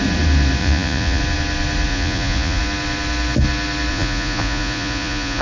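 Steady electrical hum with a low rumble underneath, and one short knock about three and a half seconds in.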